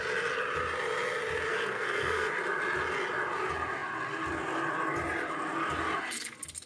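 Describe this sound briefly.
Espresso machine steam wand hissing steadily with a whistling tone as it froths milk in a stainless steel jug.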